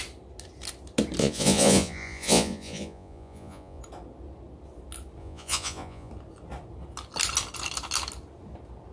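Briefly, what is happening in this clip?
Clear plastic magnetic building tiles clacking as they are lifted, knocked together and set down on stacks.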